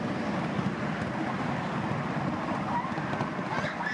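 Steady, rough rumble and rattle of a miniature ride-on railway train running along its track, heard from a passenger car.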